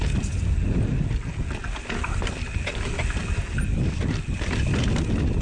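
Wind noise on the microphone, with scattered clicks and rattles from a mountain bike riding down a rough dirt trail.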